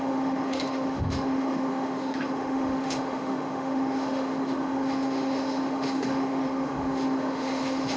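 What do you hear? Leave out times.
A person chewing and biting into a barbecue burger with onion rings, with wet, squishy mouth sounds and scattered small clicks, over a steady low hum.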